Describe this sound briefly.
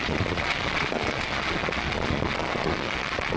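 Many fireworks going off at once.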